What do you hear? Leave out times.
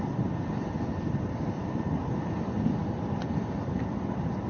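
Steady low rumble of an Intercités passenger coach running at speed, heard from inside the coach.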